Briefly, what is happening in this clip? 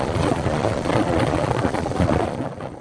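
Helmet-mounted camera's sound of a mountain bike riding down a rough dirt trail: wind buffeting the microphone over the rattle and crunch of tyres and bike over the ground.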